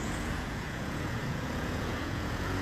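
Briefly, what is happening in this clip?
Street traffic noise from vehicles on the move.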